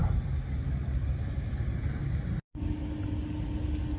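Low, steady rumble of a vehicle engine running as it moves slowly. The sound cuts out for a moment about two-thirds of the way in, and when it returns a steady hum runs under the rumble.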